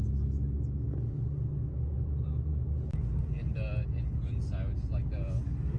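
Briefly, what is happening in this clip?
Engine and road drone heard inside the cabin of a moving Mitsubishi Lancer Evolution VI, with its turbocharged 4G63 four-cylinder.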